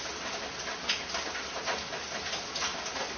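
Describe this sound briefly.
A spark plug being threaded into a motorcycle cylinder head by hand with a spark plug wrench: irregular light metallic clicks and scrapes.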